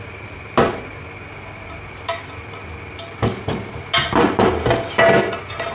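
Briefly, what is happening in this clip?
LPG gas torch flame hissing steadily, with occasional sharp ticks, while aluminium filler rod is melted onto a cast aluminium cover.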